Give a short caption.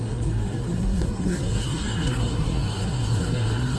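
Wind rushing and road noise through an open car window while driving on a gravel road, a steady heavy rumble.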